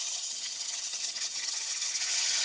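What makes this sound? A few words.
frying fish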